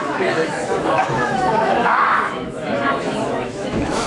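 Indistinct chatter: several people talking at once, with no single voice clear.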